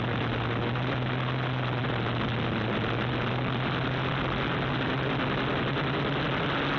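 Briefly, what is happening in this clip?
Off-road buggy's engine running while driving along a gravel track. Its pitch drifts up and down a little with the throttle. Underneath is a steady rushing noise of tyres on gravel and wind.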